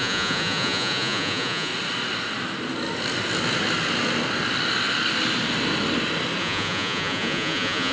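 Jet airliner flying low overhead, its engines a steady noise.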